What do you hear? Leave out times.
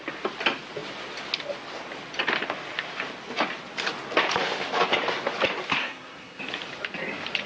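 A large paper map on an easel rustles and crackles as it is handled and pressed flat against the board, with irregular knocks and clicks from the easel being moved.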